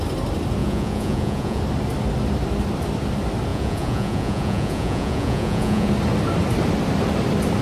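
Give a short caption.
Underground metro station noise: a steady low rumble with a faint hum from escalators and machinery.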